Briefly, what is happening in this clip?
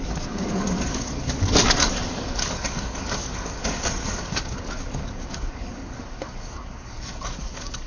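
Heavy vehicle skidding past right alongside a stopped car on an icy road, heard from inside the car.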